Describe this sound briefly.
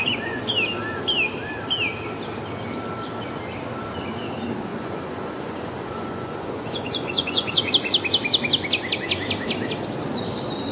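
A cricket chirping steadily in an even, high-pitched pulse.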